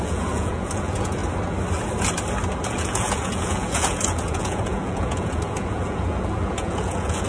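A steady low hum fills the car's cabin, with short paper crinkles and rustles about one and a half to three and a half seconds in and again near the end as a napkin and sandwich wrapper are handled.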